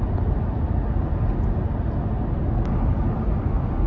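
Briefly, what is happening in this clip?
Steady road and engine noise heard inside a minivan cruising on a highway, mostly a low rumble.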